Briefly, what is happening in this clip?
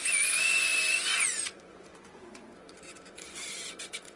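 Cordless drill driving screws through a metal pipe strap into a block of pressure-treated wood.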